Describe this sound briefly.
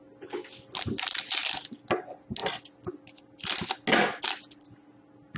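A foil trading-card pack being handled, torn open and crinkled, with cards slid and shuffled between the fingers: a run of rustles.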